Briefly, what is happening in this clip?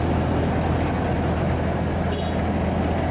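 Sumitomo HA60C asphalt paver's diesel engine running steadily with a dump truck at work alongside.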